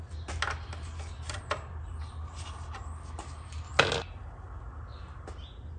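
A few light clicks and knocks of metal parts being handled as the oil filler plug is worked loose and lifted off a Briggs & Stratton 6B-SF engine, the sharpest knock a little past halfway. A steady low hum runs underneath.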